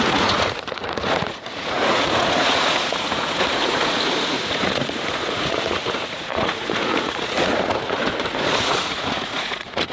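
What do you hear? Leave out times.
Dry Sakrete concrete mix poured from its paper sack into a post hole around a wooden post.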